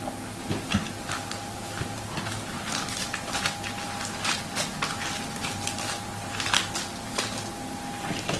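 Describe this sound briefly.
Foil trading-card packs from a 2011 Panini Playbook football box crinkling and tapping as they are lifted out of the box's plastic tray and set down: a scatter of small rustles and clicks over a faint steady electrical hum.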